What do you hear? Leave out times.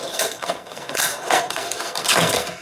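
Cardboard Funko Pop window box being opened and its clear plastic tray and bag pulled out.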